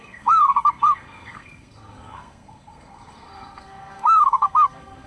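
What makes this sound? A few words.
zebra dove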